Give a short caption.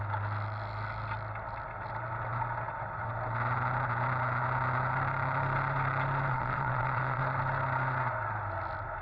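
Side-by-side UTV engine running under throttle.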